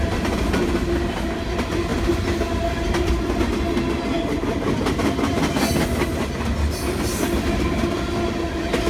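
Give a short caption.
Freight train of covered hoppers and boxcars rolling past close by: a steady rumble and clatter of steel wheels on the rails, with a steady droning tone running through it.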